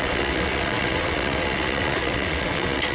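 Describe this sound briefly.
Cinema film projector running in its projection room: a steady mechanical whirr and hum with a few faint clicks.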